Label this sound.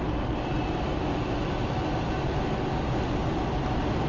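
car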